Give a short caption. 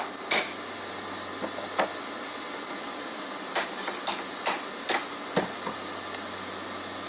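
Hand hammer striking a red-hot steel strap as it is forged around a steel pipe held in a vise. Sharp metal-on-metal blows come in runs of three to six.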